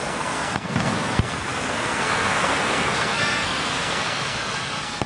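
Fireworks shells bursting overhead: a few sharp bangs about a second in and again near the end, over a steady rush of sea waves breaking on the shore.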